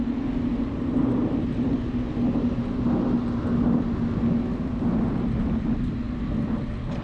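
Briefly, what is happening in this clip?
Road and wind noise while riding a bicycle beside a road, with passing motor traffic.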